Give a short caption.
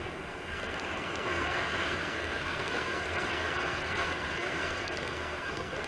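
Wind rushing over an action camera's microphone and wheels rumbling on asphalt during a fast downhill descent, a steady noise that swells and eases a little.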